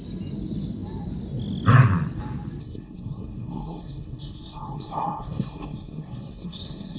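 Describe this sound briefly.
A dense, high-pitched chorus of insects chirping steadily.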